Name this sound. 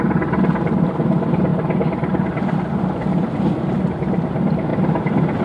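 ship engine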